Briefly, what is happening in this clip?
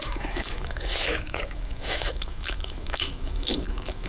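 Chewing and biting on saucy chilli chicken wings, with many irregular sharp crunches as the meat is pulled from the bone.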